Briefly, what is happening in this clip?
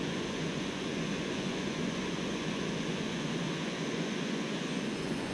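Water pouring over a low mill dam's spillway: a steady, even rush of falling water.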